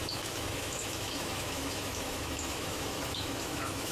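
Onion pakoras deep-frying in hot oil in a kadai: a faint, steady sizzle with scattered small pops and crackles.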